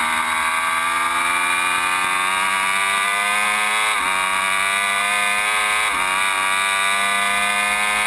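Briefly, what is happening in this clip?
Ducati Panigale V4's V4 engine pulling hard up through the gears, its pitch rising and breaking at three quick upshifts, holding high on a straight.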